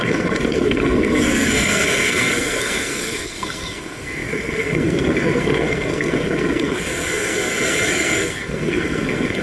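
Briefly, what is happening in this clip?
Scuba diver breathing through a regulator underwater.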